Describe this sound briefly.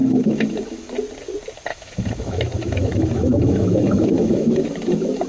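Underwater sound picked up by a GoPro in its waterproof housing on a fishing line in the sea.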